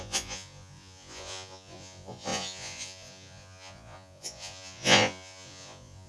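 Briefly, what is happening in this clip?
Steel parts and a locking-plier clamp clinking and clanking on a steel bench top as they are handled, in scattered knocks.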